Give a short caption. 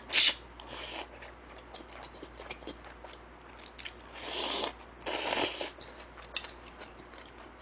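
A person slurping jjamppong noodles with loud sucking slurps.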